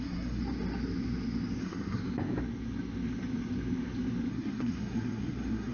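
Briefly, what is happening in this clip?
Steady low hum of a running kitchen appliance.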